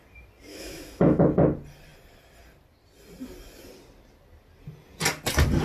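Knuckles rapping on a glass conservatory door, a quick run of about four sharp knocks. A longer, quieter steady noise follows near the end.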